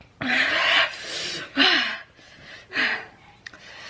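A person blowing out hard, breathy exhales three times, each about half a second long, with a voiced groan under them, as if panting against the burn of very spicy food.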